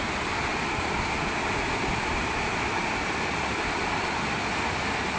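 Steady rushing of a muddy river in flood, with a tracked excavator's diesel engine running under it as the machine wades across.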